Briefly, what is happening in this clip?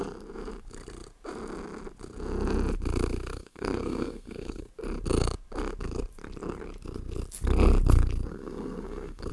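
Domestic cat purring, a continuous low pulsing purr that swells louder now and then.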